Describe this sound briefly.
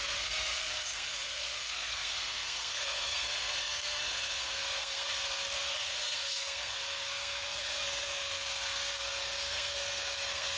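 DeWalt angle grinder with a Manpa carbide carving cutter running with a steady whine, cutting texture into finished wood to strip off the stained surface.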